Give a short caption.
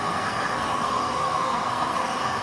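Heat gun blowing hot air over wet epoxy resin to push the white wave into lacing.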